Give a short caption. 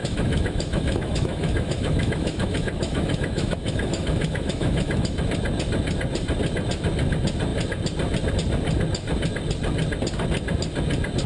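GWR pannier tank steam locomotive running along the line, heard from a camera on its front: a steady low rumble of the wheels on the rails and the running gear, with no break.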